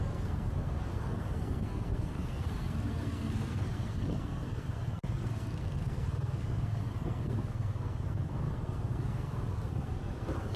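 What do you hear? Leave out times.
Motorcycle being ridden through city traffic.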